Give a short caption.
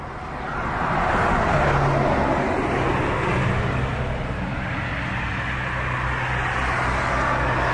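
John Deere 7530 tractor's six-cylinder diesel engine droning steadily at constant pitch under ploughing load, heard from a distance.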